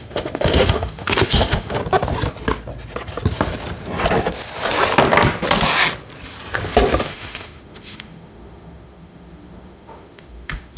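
Cardboard fan box being opened and a fan in a white wrapping sheet pulled out, crinkling and rustling loudly for about eight seconds. After that it goes quieter, with a few light taps as small items are handled.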